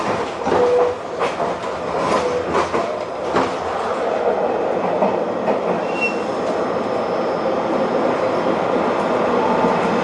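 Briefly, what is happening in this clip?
JR Shikoku 2000 series tilting diesel railcar, heard from inside the carriage as it rolls in to a stop at the terminal.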